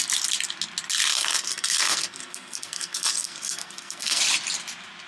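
Foil wrapper of a 2013 Topps Strata football card pack crinkling and crumpling as it is handled and torn open, in several short rustling bursts that die away near the end.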